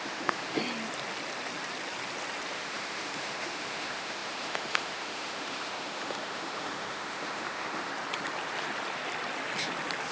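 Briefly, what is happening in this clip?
Creek water running over a shallow, stony bed, a steady even rush, with a few sharp clicks scattered through.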